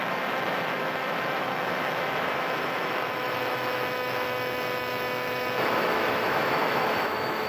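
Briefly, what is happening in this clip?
Sky Surfer RC plane's electric motor and propeller whining steadily, recorded from the onboard camera over a rush of air noise.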